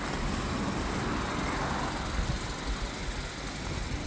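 Low, uneven wind rumble on the microphone.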